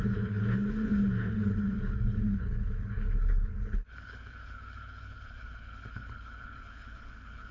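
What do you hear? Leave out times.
Ford 5.0 L (302) V8 exhaust of a 1995 F-150 under way, loud, its pitch rising and falling over and over with the throttle.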